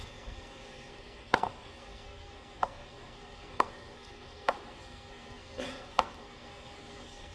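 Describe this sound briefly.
A kitchen knife cutting through soft cooked butternut squash onto a wooden cutting board.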